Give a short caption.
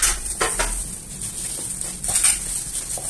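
Knife slicing a carrot into rounds on a plastic cutting board: several sharp taps of the blade hitting the board, irregularly spaced.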